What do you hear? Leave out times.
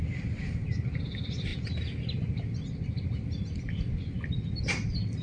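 Small birds chirping in short scattered calls over a steady low rumble of outdoor noise.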